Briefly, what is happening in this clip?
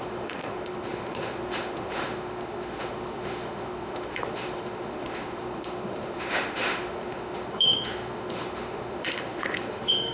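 Crab leg shells being cracked and pulled apart by hand, with wet squishing and chewing and sharp cracks and clicks scattered throughout.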